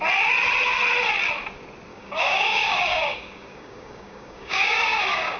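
Elephant trumpeting: three loud calls of about a second each, each rising and then falling in pitch.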